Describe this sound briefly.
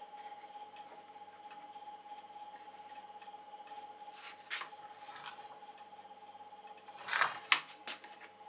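Small wooden blocks being handled and clamped against a saw's metal fence and table: scattered light knocks, taps and rubs of wood on metal as the hold-down clamp is adjusted.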